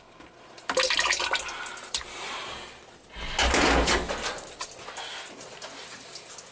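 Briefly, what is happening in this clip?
Water draining out of an opened cleanout on a clogged kitchen drain line.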